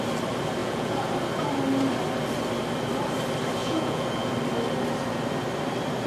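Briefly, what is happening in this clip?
Steady machine hum with a faint, constant high whine, typical of commercial kitchen equipment or ventilation, with faint indistinct voices in the background.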